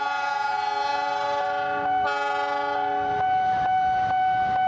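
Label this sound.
train horn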